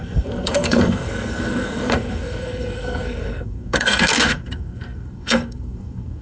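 Sony CDP-C601ES five-disc CD changer: a button click, then the tray motor whirring steadily as the carousel tray slides open. About three and a half seconds in comes a short loud clatter as a CD-R is set into the tray, then a sharp click, and another mechanical sound starts near the end.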